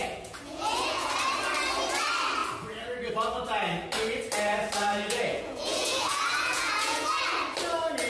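A group of young children's voices calling out together, mixed with scattered hand claps.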